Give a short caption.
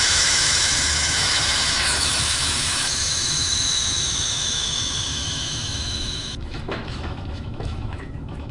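Compressed air hissing out of a resin pressure pot as its red lever valve is opened to vent it: starts suddenly and loud.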